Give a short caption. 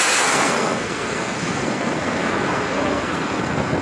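Jet engines of F/A-18 Super Hornet-family aircraft running loud on a carrier flight deck, heard in several short cuts.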